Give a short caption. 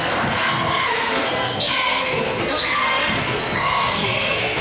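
A basketball dribbled on a hardwood gym floor during play, under steady crowd chatter and shouting voices, all echoing in a large gymnasium.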